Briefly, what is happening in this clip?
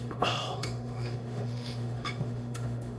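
A metal spoon scraping and clicking against a bowl in a handful of short, scattered clinks while dessert is scooped out and eaten, over a steady low hum.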